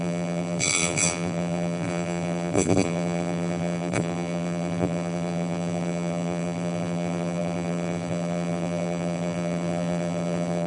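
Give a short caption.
A plastic food bag crinkling and rustling as it is handled.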